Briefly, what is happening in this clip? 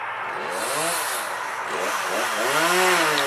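Two-stroke chainsaw running at a low, steady speed.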